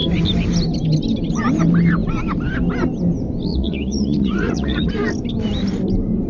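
A busy chatter of birds: many quick, high chirps and twitters overlapping. There are two short hisses, one near the start and one about five and a half seconds in.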